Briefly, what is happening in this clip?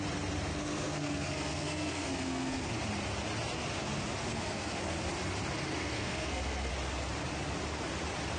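Heavy rain falling steadily, an even rushing hiss.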